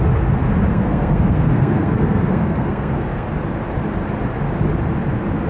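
Distant jet-engine noise of a Boeing 777 rolling out on the runway after landing: a steady low rumble that swells slightly about a second or two in, then slowly eases.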